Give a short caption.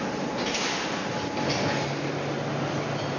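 Steady, loud machinery noise in a döner kebab production hall, with scattered knocks and clatter.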